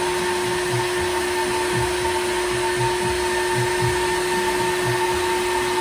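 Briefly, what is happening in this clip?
Corded electric drill running at a steady speed with a continuous motor whine, its chuck turning a threaded rod.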